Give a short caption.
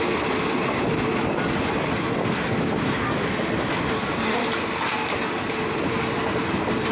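Passenger coaches of a departing train rolling slowly past at close range, their wheels clattering over the rail joints. A steady squealing tone runs underneath the clatter.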